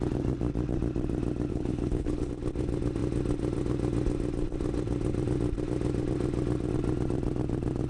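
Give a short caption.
An engine running at a steady speed with an even, fast pulse and no revving.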